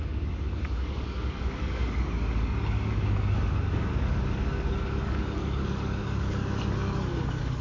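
Outdoor street noise: a steady low rumble of traffic and air, with a held engine-like hum. It cuts off sharply about seven and a half seconds in, leaving a much quieter stretch with faint gliding pitched tones.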